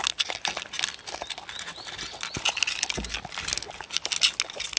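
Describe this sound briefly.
Two dogs crunching dry kibble from wooden bowls, close to the microphone: a continuous stream of crisp chewing crunches.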